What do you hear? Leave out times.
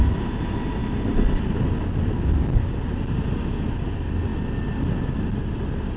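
Wind rushing over the microphone of a moving motorcycle.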